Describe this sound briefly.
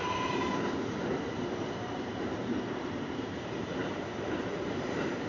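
New York City subway train's traction motors whining as it pulls away.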